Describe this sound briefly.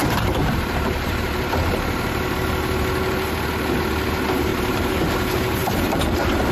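Garbage truck diesel engine running and revving to drive the hydraulics as the arm lifts a cart.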